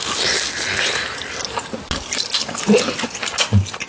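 Close-miked eating sounds: wet, sticky mouth and food noises with small clicks, a low thump about two seconds in, and two brief low vocal sounds near the end.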